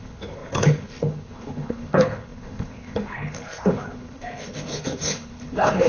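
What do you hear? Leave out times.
Sandpaper rubbed by hand over the underside of a small metal cauldron, scuffing the damaged surface ahead of a repair.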